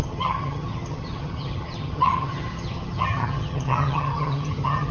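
An animal calling in short, repeated calls, about seven of them, coming closer together in the second half, over a low steady hum.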